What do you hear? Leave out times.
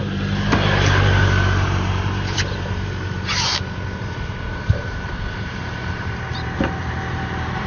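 Road traffic passing close by on a highway: four vehicles in turn swell and fade, with scattered small clicks between them.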